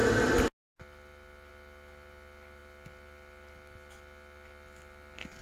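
Gas boiler running with a loud, steady rush that cuts off abruptly under a second in. A faint steady electrical hum follows, with a few light knocks near the end.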